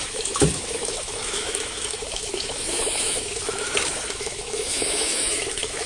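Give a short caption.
Water trickling and dripping as a skimmer net full of duckweed is lifted streaming from a fish tank.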